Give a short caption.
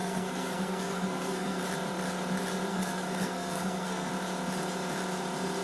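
Small DC motor running steadily at constant speed.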